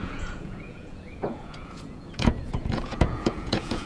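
A few irregular metallic knocks and clicks from a nut being tightened onto a bolt through a box truck's thin aluminum roof, the bolt head held from above with a screwdriver. The knocks start about halfway through.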